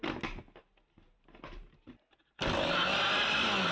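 A few plastic knocks and clicks as the lid is fitted onto a blender jar. About 2.4 seconds in, the electric countertop blender switches on and runs loud and steady, puréeing chopped tomatoes and lemon into juice.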